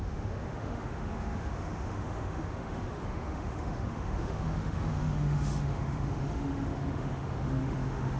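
Steady road-traffic rumble, growing slowly louder, with an engine's low hum coming in about halfway through.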